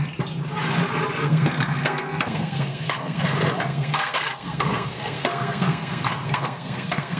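Sliced onions frying in oil in a large cooking pot, sizzling steadily, while a long ladle stirs them with frequent scrapes and knocks against the pot.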